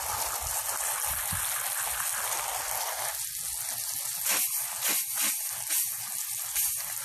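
Spray from a garden hose rinsing bare feet on grass: a steady hiss of water, which from about halfway through thins and comes in several short, louder splashes.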